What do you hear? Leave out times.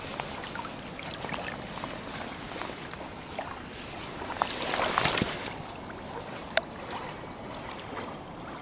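Shallow lake water splashing as a hand releases small bream, which slip away from it. There are several short splashes.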